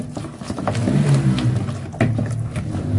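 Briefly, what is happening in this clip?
Cake batter being whisked with a wooden whisk in a plastic mixing bowl as flour is worked in, with scraping and stirring against the bowl.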